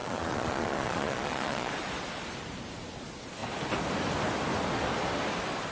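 A rushing noise like wind or surf that swells, dips and swells again.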